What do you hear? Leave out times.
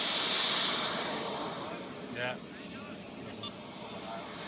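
Skymaster Avanti XXL radio-controlled jet's turbine engine running at power on its takeoff roll: a loud rushing noise with a steady high whine, fading as the jet moves away down the runway.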